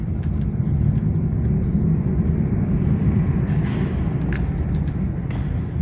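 Steady low rumble of room noise in a large church, swelling slightly in the middle, with a few faint scattered clicks and soft footsteps as a robed person walks across the chancel.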